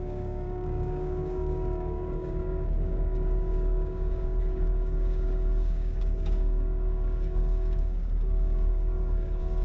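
Skid steer with a forestry mulcher head running under load, heard from inside the cab: a deep engine rumble with a steady high whine from the machine as it grinds through brush.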